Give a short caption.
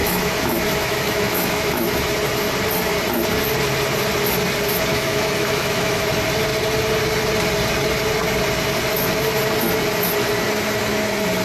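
FDM 3D printer running mid-print.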